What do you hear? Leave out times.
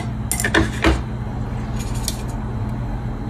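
Handling of watercolour painting tools: scattered light clicks and taps.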